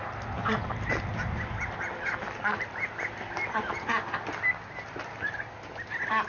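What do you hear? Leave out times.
Domestic ducks quacking.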